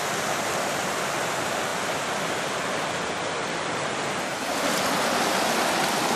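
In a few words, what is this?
creek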